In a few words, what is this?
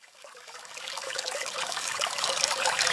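hiss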